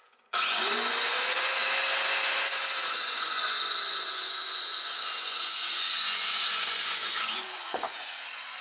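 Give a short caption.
Angle grinder cutting through 1-inch copper water pipe.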